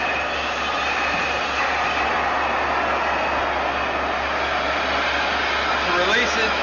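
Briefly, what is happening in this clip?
Vacuum tube lifter running: a steady loud rush of air drawn through the suction tube by its vacuum blower, over a steady low motor hum.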